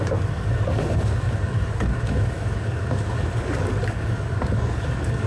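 A wooden spoon stirring keema with tomatoes in a pot while it is fried down still wet, with soft scrapes and knocks against the pan now and then, over a steady low hum.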